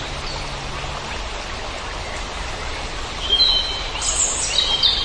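European robin singing short, high, thin phrases, starting nearly three and a half seconds in, over a steady quiet outdoor hiss.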